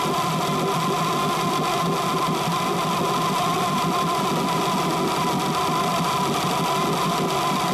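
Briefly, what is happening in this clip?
1976 Mercury inline-six two-stroke outboard running steadily on a test stand with its water pickup above the water, so no cooling water is pumped. This is a test run to confirm a suspected water-jacket leak letting water into the cylinders.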